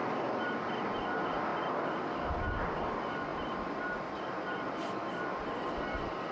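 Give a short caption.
Airbus A350's Rolls-Royce Trent XWB jet engines at takeoff thrust: a steady roar with a faint whine as the airliner rolls down the runway and climbs away.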